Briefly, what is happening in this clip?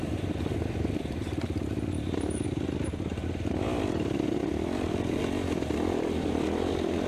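Race ATV engine running hard on a wooded trail, its pitch rising and falling continuously with the throttle.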